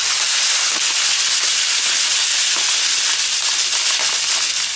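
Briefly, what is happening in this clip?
Plastic bag of panko breadcrumbs crinkling as the crumbs are shaken out into a stainless steel bowl, with a gloved hand squishing through the chicken burger mix.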